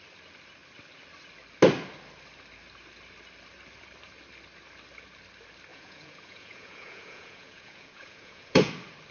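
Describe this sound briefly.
Three axe blows into the trunk of a large dead tree that is nearly cut through, each a sharp knock with a short ring after it.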